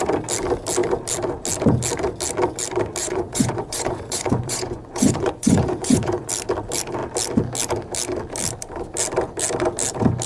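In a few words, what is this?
ratchet wrench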